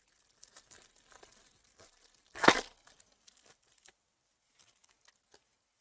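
A trading-card pack's wrapper torn open in one short rip about two and a half seconds in, among faint clicks of cards being handled.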